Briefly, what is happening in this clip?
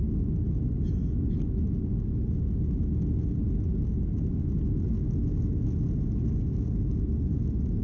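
Steady low rumble of a Boeing 737-800's CFM56-7B engines heard inside the passenger cabin, even and unchanging throughout.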